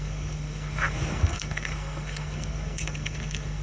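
A few faint clicks and light taps of thin glass stringers being handled and set down on glass, the sharpest click about three seconds in, over a low steady hum.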